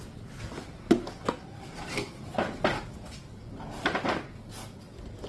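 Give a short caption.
Plastic food-storage containers, lids and other housewares clattering and knocking as they are picked up and handled on a table: a string of irregular clicks and knocks.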